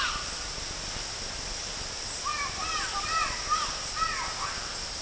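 A bird calling faintly in short rising-and-falling notes, a quick cluster at the start and a run of about six near the middle, over a steady high drone of insects.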